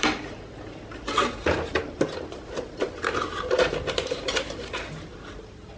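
Light rustling and scattered clicks of cardboard packaging and the enamelled cast-iron braiser being handled in its box, thinning out near the end.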